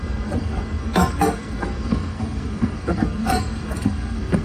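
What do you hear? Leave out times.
Scattered metal clinks and knocks of hand tools against engine parts, several of them sharp and loud, over a steady low hum.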